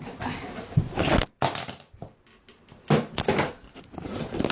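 Cardboard and plastic packaging of a toy truck box being handled and pulled open: rustling and crackling with sharp clicks and knocks, and a brief break about one and a half seconds in.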